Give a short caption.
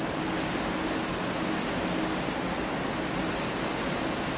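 Steady rushing of churned water in the wake of ships under way, with a low steady engine hum underneath.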